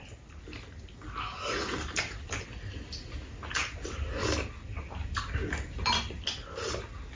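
Eating sounds: noodles slurped and chewed, with metal spoons and chopsticks clicking and clinking against bowls many times.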